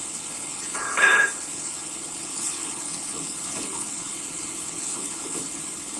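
A single kitchen clatter about a second in, a utensil knocking against the nonstick pan with a short ring, followed by soft stirring of thick chicken masala with a silicone spatula.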